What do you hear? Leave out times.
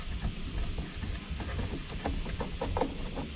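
Torx 30 driver undoing a door-mirror bolt in a car door frame.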